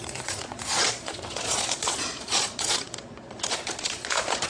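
Patterned wrapping paper on a gift crinkling and tearing as it is opened by hand, in a string of short, uneven rustles.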